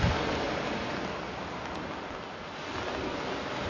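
Small sea waves breaking and washing up a pebble beach, the surf swelling near the start and again about three seconds in. Wind buffets the microphone briefly at the start.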